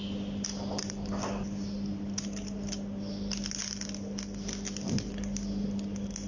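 Fingers handling a phone's pouch battery and pressing down yellow insulating tape over its connector jumper: faint scattered clicks and crinkles over a steady low hum.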